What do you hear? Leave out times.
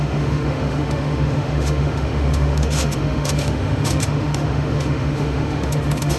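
Cafe work sounds: a steady appliance hum with scattered clicks, taps and scrapes of handling, busiest in the first two-thirds.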